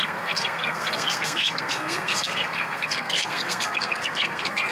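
Budgerigars chattering: a steady stream of short, high chirps and squawks, several a second.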